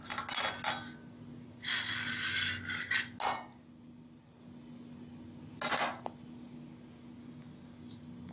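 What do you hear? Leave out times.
Honda CD front-fork tubes being handled and taken apart over a metal pan.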